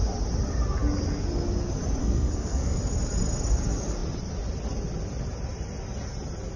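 Cicadas singing: a steady, high insect buzz, joined about four seconds in by a louder, higher-pitched chorus, over a low background hum.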